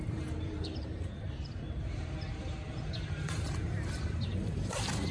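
Badminton racket strings hitting a shuttlecock twice in a rally, two sharp pocks about a second and a half apart, the second the louder, over a low steady background rumble.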